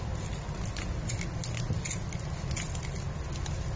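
Kitchen scissors snipping through the butcher's twine tied round a roast chicken's legs: several faint, sharp snips, over a low steady hum.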